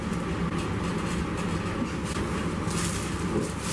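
A steady low rumbling hum, with a short rustle of plastic and paper near the end as the bag and book are handled.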